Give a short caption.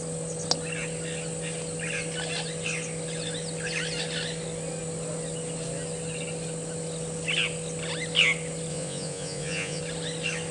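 Egyptian geese honking a few times.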